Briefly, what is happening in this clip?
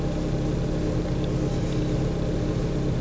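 Four-cylinder engine of a 2007 Pontiac G6 idling steadily, a low even hum. It runs although the scan tool reads engine RPM stuck at zero, because of a crankshaft position sensor signal fault (P0335).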